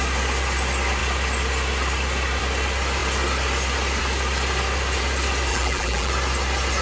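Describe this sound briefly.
Engine of a heavy construction machine running steadily, a deep, even hum.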